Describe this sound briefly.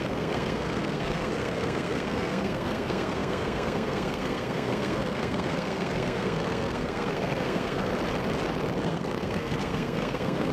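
A motorcycle cruising at a steady speed: an even drone of its engine mixed with rushing wind, with no revving or gear changes.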